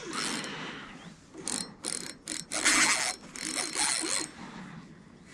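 Fishing reel whirring and ratcheting in short irregular bursts as a hooked common carp is reeled in toward the bank.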